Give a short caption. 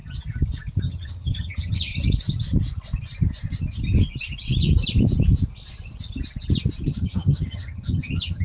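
Aviary songbirds chirping and calling in quick short notes.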